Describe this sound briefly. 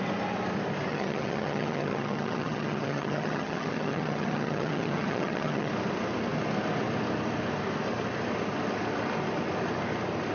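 A 1949 Case LA tractor's four-cylinder engine running steadily at idle.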